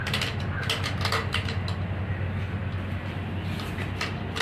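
Scattered light clicks and knocks of a snake being handled over a clear plastic container, with a sharper knock near the end, over a steady low hum.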